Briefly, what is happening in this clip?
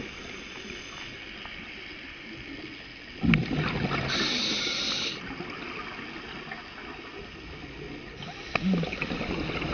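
Scuba diver breathing through a regulator underwater.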